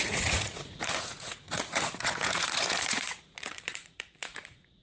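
Packing paper and plastic wrapping crinkling and rustling as hands dig through a cardboard box, dying away to a few faint rustles about three and a half seconds in.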